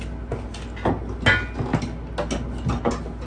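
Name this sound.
metal parts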